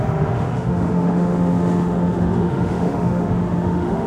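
A steady mechanical hum with a constant low tone, unchanging throughout.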